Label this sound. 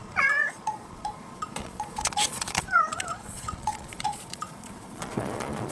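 cat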